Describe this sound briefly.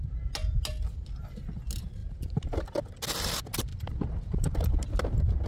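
Irregular metallic clicks and clinks of a ratchet and a click-type torque wrench as spark plugs are threaded into an M113 V8 and tightened to 25 newton metres.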